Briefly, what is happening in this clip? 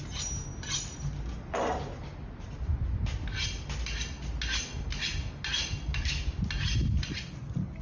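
Cooking-prep utensil sounds.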